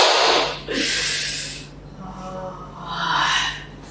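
A single sharp hand clap, the loudest sound, followed by several breathy bursts of laughter.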